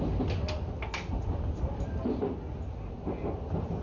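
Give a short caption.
Enshu Railway 2000 series electric train running, heard from inside the car.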